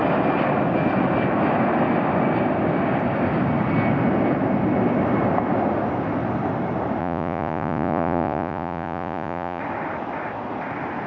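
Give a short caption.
Airbus A320-214's twin CFM56 turbofan engines at takeoff power as the airliner rolls down the runway and lifts off.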